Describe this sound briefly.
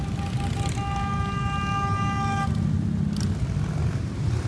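A procession of cruiser motorcycles riding past with a dense, steady low engine rumble.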